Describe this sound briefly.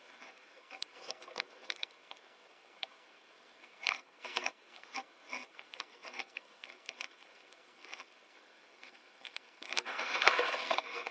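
Scattered soft rustles and short crackles, like dry leaves and twigs being disturbed.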